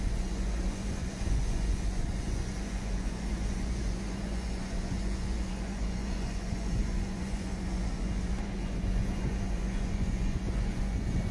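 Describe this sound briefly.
A steady machine drone with a constant low hum runs throughout.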